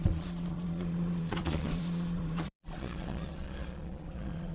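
Boat motor running steadily with a low hum, under wind and water noise. The sound cuts out briefly about halfway through.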